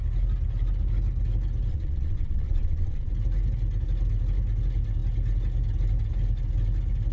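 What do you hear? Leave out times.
1978 Chevrolet farm truck's engine running.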